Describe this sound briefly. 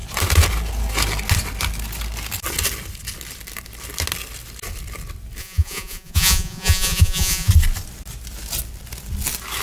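A silicone spatula scraping and pushing batter through a metal mesh sieve, with soft scrapes and faint ticks.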